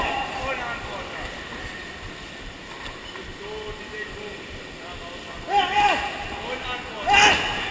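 Indistinct shouted voices in a large hall over a faint background of hall noise, with louder calls about five and a half seconds in and again near the end.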